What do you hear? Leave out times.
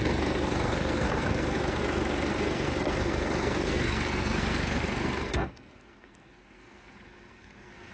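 Kia Sportage engine idling steadily, heard up close with the bonnet open.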